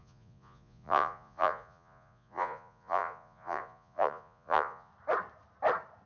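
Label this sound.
dog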